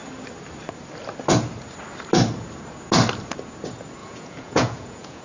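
An otter eating soft orange food from a metal bowl: a handful of short, sharp crunching bites at uneven intervals, the loudest about two and a half seconds in.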